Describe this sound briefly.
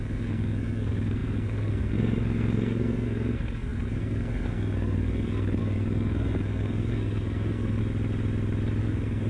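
Moto Guzzi Stelvio NTX's transverse V-twin engine running at a steady low pitch under way on a rough stony track. Its note dips and comes back several times as the throttle is eased and opened again.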